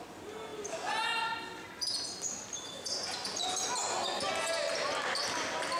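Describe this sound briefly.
Basketball game in a large echoing gym: a basketball bouncing on the hardwood court, with players and spectators shouting.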